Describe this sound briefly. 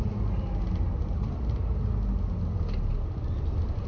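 Alexander Dennis Enviro400 double-decker bus's diesel engine and drivetrain heard from inside the upper deck while driving.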